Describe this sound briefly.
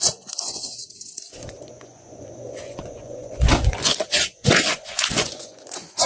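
Hands squeezing and stretching glossy slime mixed with small foam beads: sticky crackling and many sharp clicking pops, in irregular bursts.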